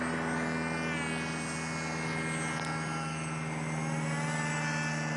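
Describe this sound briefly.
Motor and propeller of a small radio-controlled EPP foam model airplane flying overhead: a steady hum and whine whose pitch glides up and down as it passes back and forth.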